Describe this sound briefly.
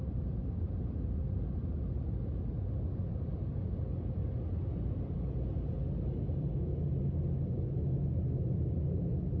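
Touch-free car wash dryer blowers on a Belanger Kondor running during the drying cycle, a steady loud rush of air heard from inside the car as it blows water off the windshield.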